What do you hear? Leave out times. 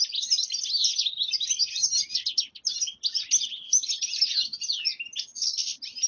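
Caged finches, among them goldfinches and siskins, singing and twittering without pause: a dense, overlapping chatter of high, fast chirps and trills from several birds at once.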